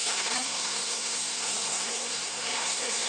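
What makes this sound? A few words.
welding arc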